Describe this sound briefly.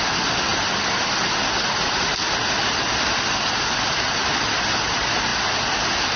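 Steady tropical rain falling on dense leaves, an even hiss, with a few sharp drip ticks now and then.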